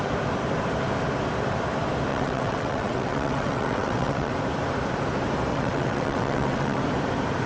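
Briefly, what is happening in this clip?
Loud, steady engine-room noise of a ship's Akers-B&W marine diesel main engine running. The engine is the original from 1964, with nearly 300,000 running hours.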